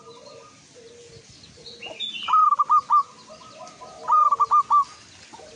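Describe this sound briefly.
Male zebra dove (perkutut) singing in breeding condition.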